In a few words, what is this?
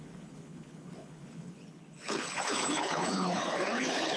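RC boat motor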